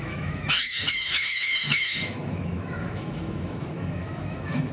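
Parrot screeching: a loud, harsh, choppy call of about a second and a half starting about half a second in, then a shorter high call falling in pitch near the end.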